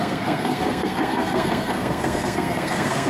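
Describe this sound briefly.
Hitachi crawler excavator's diesel engine running while its steel tracks clank steadily as it drives through shallow seawater.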